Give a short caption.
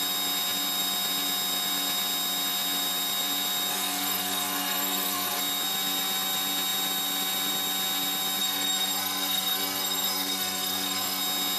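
Steady electrical hum with several thin, high whining tones over a faint hiss and a faint, evenly pulsing low tone.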